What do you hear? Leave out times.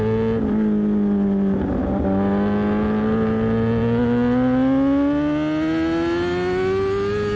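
Kawasaki ZX-10R's inline-four engine through an SC Project aftermarket exhaust, under way: the engine note rises and falls several times as the rider opens and rolls off the throttle.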